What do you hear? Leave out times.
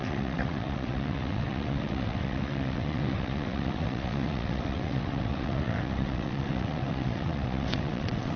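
Ocean surf: a steady, even rush of waves breaking along the beach.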